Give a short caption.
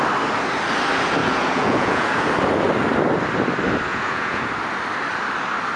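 Busy road traffic, with several vehicles passing one after another in rising and falling swells.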